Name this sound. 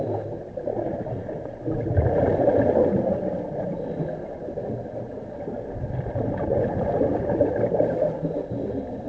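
diver breathing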